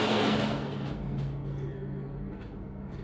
Altstadt-Nord, Köln, Deutschland - Cologne, Museum Ludwig, machines by Andreas Fischer
Inside the museum in the basement area - during an exhibition of sound machines by artist Andreas Fischer. Here a room with a big metal shelf in the center. On the shelf are placed a bigger number of small motors that start to move and rattle triggered by the visitors motion. In the backgound the sound of other machines and visitors.
soundmap nrw - social ambiences, topographic field recordings and art places
Cologne, Germany, 26 December 2012